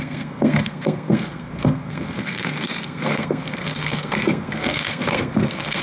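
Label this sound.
slime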